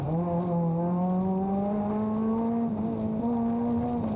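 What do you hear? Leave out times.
Suzuki Swift 1.3's four-cylinder engine, heard from inside the stripped rally car's cabin, working hard with the revs rising and falling over and over as the car is driven through corners and gears.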